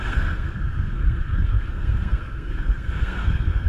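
Rush of water along a sailboat's hull as it sails through the waves, with wind buffeting the microphone in an irregular low rumble.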